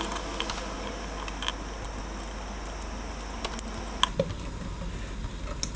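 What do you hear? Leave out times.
Small clicks and rattles of hands handling a compact camera's plastic body and fitting AA batteries into it.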